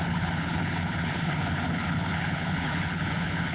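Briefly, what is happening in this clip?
Don-1500 combine harvester running at work, its diesel engine and threshing machinery making a loud, steady drone that holds unchanged throughout.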